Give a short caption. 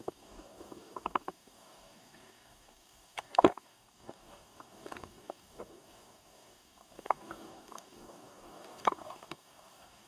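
Muffled underwater gurgling and water movement heard through a waterproof camera housing, with scattered sharp knocks and clicks.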